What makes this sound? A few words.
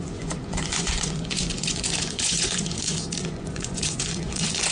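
card pack wrapper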